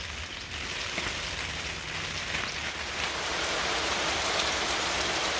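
Heavy rain pouring down in a sudden downpour: a dense, steady hiss of falling drops that grows a little louder in the second half.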